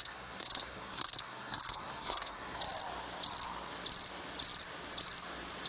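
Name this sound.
insect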